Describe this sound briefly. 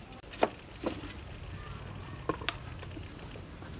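Water sloshing and splashing in a steel basin as lemongrass stalks are washed by hand, in two longer stretches, with a few sharp knocks between.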